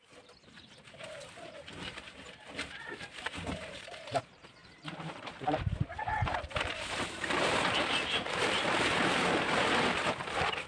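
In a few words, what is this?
tarpaulin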